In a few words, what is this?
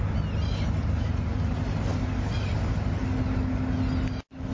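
ship engine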